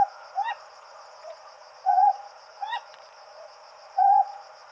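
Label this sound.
owl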